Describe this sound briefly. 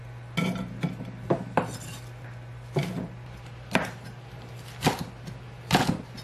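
Soy sauce poured from a plastic bottle into a stainless steel saucepan.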